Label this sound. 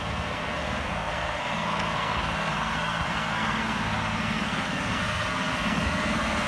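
truck engine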